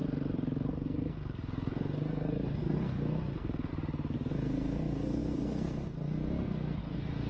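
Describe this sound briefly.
Trail motorcycle's engine running through the whole stretch, its pitch shifting up and down with the throttle.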